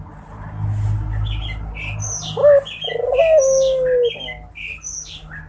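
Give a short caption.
Small birds chirping in quick runs of short notes.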